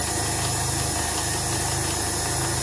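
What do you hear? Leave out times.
KitchenAid Classic stand mixer's motor running steadily, turning the pasta roller attachment as a sheet of pasta dough is fed through: an even mechanical whir with a low gear hum.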